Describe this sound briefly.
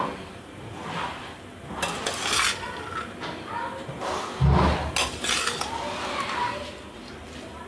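A metal spoon scraping soaked rice off a steel plate into a pot of boiling broth, with clinks of metal on metal and stirring in the pot.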